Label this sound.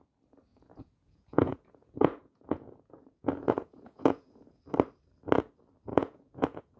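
chewing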